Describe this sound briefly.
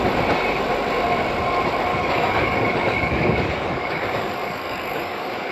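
ChME3 shunting diesel locomotive running light on the rails.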